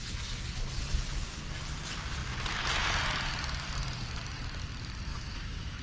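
Radio-controlled on-road Formula 1 car running on an asphalt track, its hissing motor and tyre noise swelling as it comes close about two and a half seconds in, then fading away.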